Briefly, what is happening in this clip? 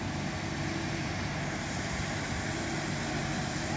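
Street sweeper truck working the gutter as it approaches.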